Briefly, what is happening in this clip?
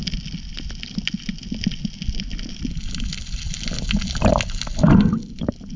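Underwater sound through an action camera's housing: a muffled low rumble of moving water with scattered sharp clicks and knocks.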